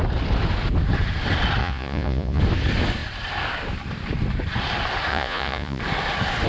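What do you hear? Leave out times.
Wind noise buffeting the microphone while skiing fast down a steep snow slope.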